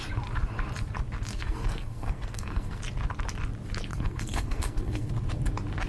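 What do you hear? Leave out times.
Close-miked chewing and biting of rice, egg curry and crisp papad: a steady run of small crunches and wet clicks.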